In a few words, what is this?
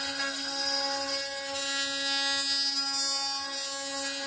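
spindle motor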